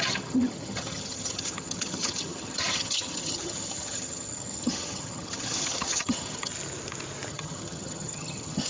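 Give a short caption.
Scattered rustles and light knocks of bamboo pieces, cord and a bamboo bow stave being handled, over a steady high-pitched insect drone.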